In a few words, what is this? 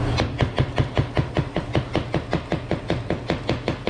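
knife chopping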